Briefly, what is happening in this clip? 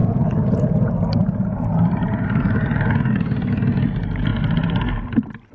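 Evinrude Ocean Pro 115 two-stroke outboard running at speed over rushing spray.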